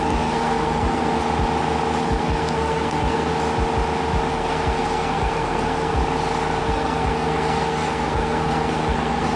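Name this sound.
skid steer engine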